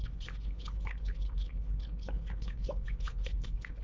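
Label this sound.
facial globes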